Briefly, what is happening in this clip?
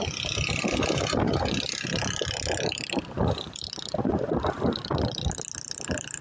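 Handling noise on a phone's microphone as the phone is swung about: an irregular run of rubbing, scraping and knocking clicks.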